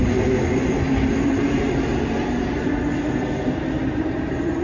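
Sydney Trains double-deck electric train pulling out of the platform and running off into the distance: a steady rumble with a low motor hum of a few held tones.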